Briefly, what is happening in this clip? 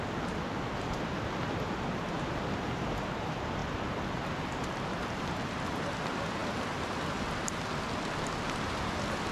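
Steady rain falling, an even hiss with a few scattered drops ticking close by.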